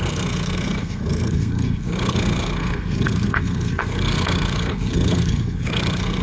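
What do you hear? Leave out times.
Domestic cat purring steadily, a low continuous rumble, with a few faint clicks scattered through.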